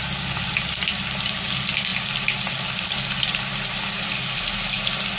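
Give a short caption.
Chicken pieces coated in maize flour deep-frying in hot oil: a steady sizzle with scattered crackles and pops.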